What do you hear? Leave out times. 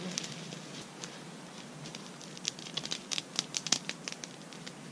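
Wood campfire crackling, with frequent small pops and a few louder snaps.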